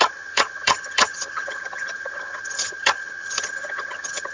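Pneumatic staple gun firing staples through a convertible top into the rear top bow: four sharp shots in about a second, then one more about three seconds in.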